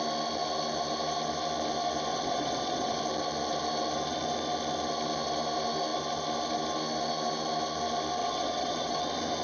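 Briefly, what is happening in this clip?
Drone motors and propellers heard from the camera carried on board: a steady multi-tone whine that shifts in pitch now and then as the drone manoeuvres.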